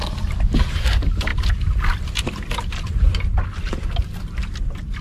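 Water lapping against the hull of a small boat at sea, with scattered small clicks and knocks of fishing line and gear being handled, over a steady low rumble.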